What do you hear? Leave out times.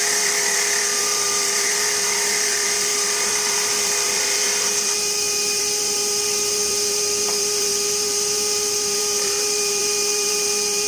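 JET wood lathe running at a constant speed, a steady machine whine.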